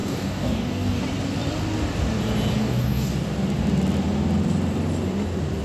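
Shuttle van's engine and road noise heard from inside the cabin while driving in traffic, the engine note rising and falling as the van speeds up and eases off.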